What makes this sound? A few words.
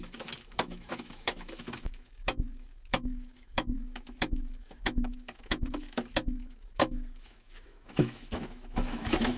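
hammer and chisel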